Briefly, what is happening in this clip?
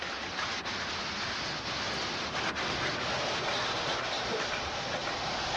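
Skateboard wheels rolling over rough concrete: a loud, steady, gritty rumble on the camcorder's mic, with scattered clacks of boards on the pavement.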